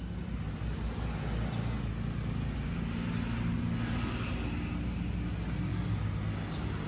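A motor vehicle's engine passing on the road: a low hum that swells after about a second and eases off near the end. Faint bird chirps come through now and then.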